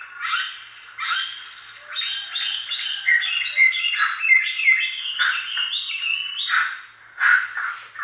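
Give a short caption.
Rapid high-pitched chirps and squeaks, many short calls in quick succession, some stepping up and down in pitch.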